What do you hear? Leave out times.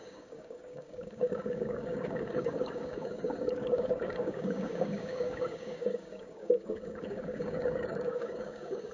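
Scuba diver breathing through a regulator underwater.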